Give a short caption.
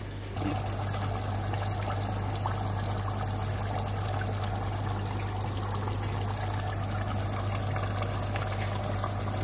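Chef's knife chopping fresh coriander on a plastic cutting board.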